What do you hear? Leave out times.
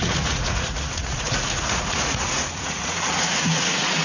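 Loose soil poured from a container pattering onto a garden bed: a steady hiss of falling earth.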